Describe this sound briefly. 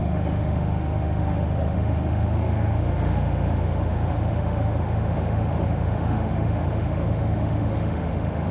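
Jeep Wrangler Rubicon's engine running low and steady as the Jeep crawls slowly over rocks.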